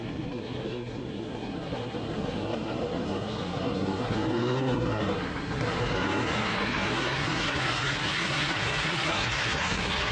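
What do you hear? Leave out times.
Dual-cab four-wheel-drive ute driving through a muddy bog on a dirt track.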